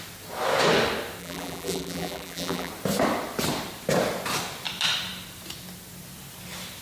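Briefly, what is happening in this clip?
Irregular light clicks, taps and brief rustles of hand tools and loosened parts being handled at a Yamaha Zuma scooter's handlebars, with no steady rhythm.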